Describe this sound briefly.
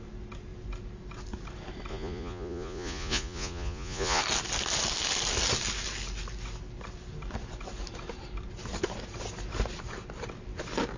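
Plastic shrink wrap being torn and crinkled off a Panini Pantheon football card box.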